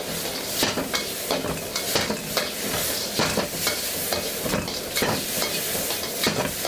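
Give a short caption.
Chicken and broccoli stir-frying in a wok over high heat: a steady sizzle, with a metal wok spatula repeatedly scraping and knocking against the wok as the food is flipped and stirred.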